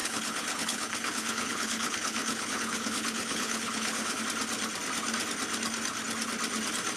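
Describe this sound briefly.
Sieg X2.7L milling machine running a T-slot cutter through metal, cutting slots: the spindle runs steadily with the hiss and chatter of the cut.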